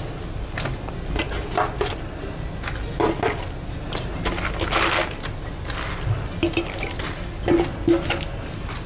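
Napa cabbage leaves slid by hand off a plate into a pot of stock: quiet, scattered soft splashes with a few light clicks.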